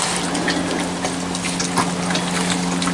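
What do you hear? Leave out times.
Raccoons eating sunflower seeds and kibble: faint, irregular small crunches and clicks of seeds being cracked and chewed, over a faint steady low hum.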